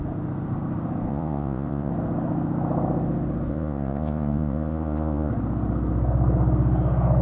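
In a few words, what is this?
airplane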